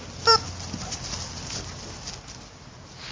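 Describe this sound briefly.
Alaskan Malamutes yipping during play-fighting.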